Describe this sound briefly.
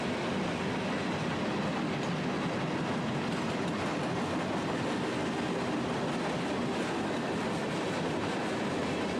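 Freight train of tank cars and covered hopper cars rolling past at speed.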